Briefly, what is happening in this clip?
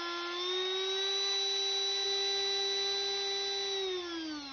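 Large brushed DC motor, probably a 12-volt one, spinning under power from an adjustable DC supply. Its whine rises in steps as the voltage is turned up, holds steady.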